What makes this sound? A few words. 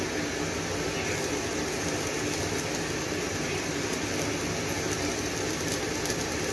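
fan noise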